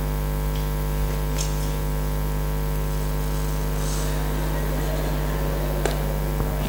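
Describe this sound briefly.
Steady electrical mains hum through a PA system's wired microphones, with a few faint clicks of microphone handling.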